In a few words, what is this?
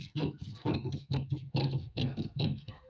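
scissors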